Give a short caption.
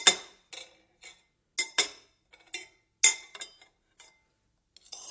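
A knife cutting and rattling: irregular metallic clinks and clatters with a brief high ring, some in quick clusters, others spaced by short pauses.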